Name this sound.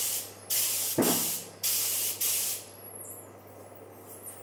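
spray gun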